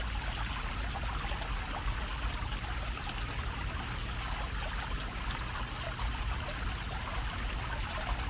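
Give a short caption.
Small bell-shaped fountain, its dome of water pouring back into a shallow basin in a steady, unbroken splashing, over a low steady rumble.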